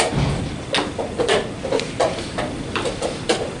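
Irregular sharp clicks and light knocks, about two a second, from chess pieces being set down and chess clock buttons being pressed at several boards in a playing hall.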